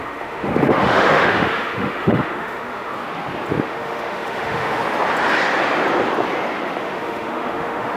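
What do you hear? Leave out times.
Cars passing on the road one after another, each a swell of tyre and engine noise that rises and fades.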